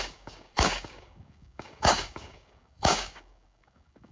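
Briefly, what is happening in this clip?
9mm pistol shots in a practical-shooting course of fire.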